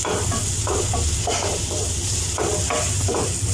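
Wooden spatula stirring and scraping chopped onion, carrot and ground spices around a non-stick frying pan, in uneven strokes about every half second, over the steady faint sizzle of the vegetables frying in oil.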